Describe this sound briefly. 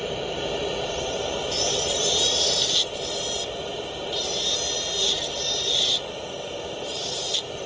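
Dental lab handpiece and extraction running with a steady whir, with three bursts of harsher high hiss as the bur trims the underside of the implant restoration.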